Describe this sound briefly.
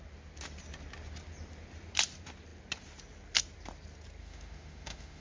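Dry branches being snapped by hand: a string of sharp, irregular cracks, several of them loud.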